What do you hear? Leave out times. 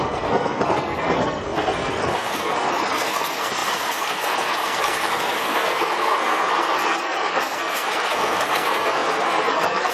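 Express train coaches passing close at speed: a steady rush with wheels clattering over the rail joints.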